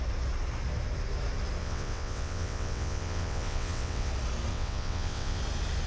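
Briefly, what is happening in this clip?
Diesel bus engine idling close by: a loud, steady, low rumble.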